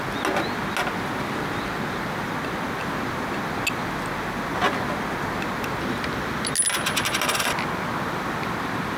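Small metal clicks and clinks from a metal mosquito-coil holder being handled on a stainless steel table: a few single taps, then a quick rattle of clicks about six and a half to seven and a half seconds in, over a steady background hiss.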